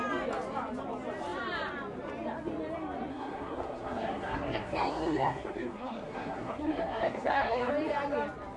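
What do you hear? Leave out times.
Crowd chatter: many people talking at once.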